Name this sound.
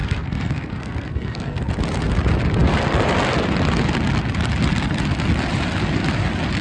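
car wind noise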